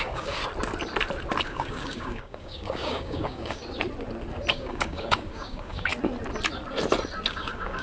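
Close-up eating sounds: wet chewing and lip smacking with many short, sharp clicks at irregular intervals.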